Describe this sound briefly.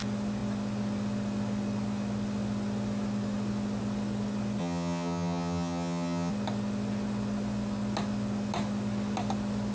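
Nespresso Aeroccino 3 milk frother running, a steady electric hum as its whisk spins and froths the milk.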